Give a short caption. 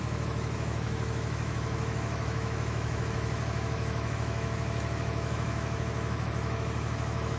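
Car scrap baler's hydraulic grab crane at work, its power unit running with a steady drone.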